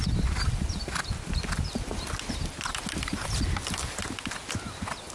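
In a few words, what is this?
horse hooves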